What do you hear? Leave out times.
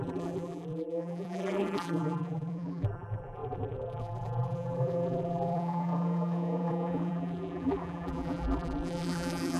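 Modified cars accelerating away one after another, their engines rising in pitch through each gear and dropping back at each shift. The sound jumps abruptly from one car to the next several times.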